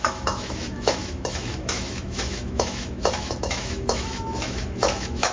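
A metal wok ladle repeatedly clanking and scraping against a carbon-steel wok as noodles are stir-fried and tossed: a dozen or so sharp, irregular clanks.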